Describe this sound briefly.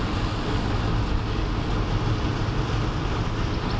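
Steady road and wind noise of a car driving at speed, with a low rumble throughout.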